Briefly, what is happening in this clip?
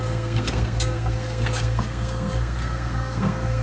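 Hyundai crawler excavator's diesel engine running steadily, with a steady whine over the rumble, as it holds a steel trench-shoring panel on chains.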